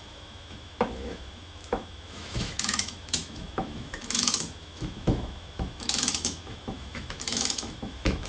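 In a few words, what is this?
ratchet spanner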